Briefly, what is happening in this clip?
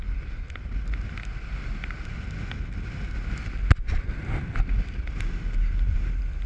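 Gale-force wind buffeting the microphone with waves rushing past a sailboat's hull, and a loose headsail flapping. Sharp snaps and knocks come throughout.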